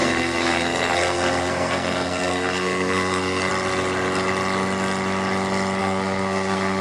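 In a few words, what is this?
car engine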